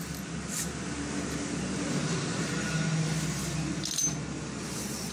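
Motorcycle gearbox shafts and gears being set into the aluminium crankcase half: metal clinking on metal. There is a light click about half a second in and a short, sharp clatter a little past halfway, the loudest sound here, as the gear cluster drops into place.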